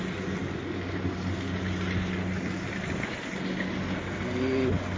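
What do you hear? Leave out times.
An engine running in the open with a steady low hum that drops out briefly a few times, under wind noise on the microphone.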